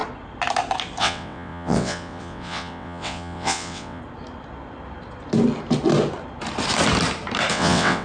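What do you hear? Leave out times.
Scattered clicks and rattles of hard plastic being handled: the battery cover of a toy RC helicopter's remote being put back on and a small screwdriver working its tiny screw.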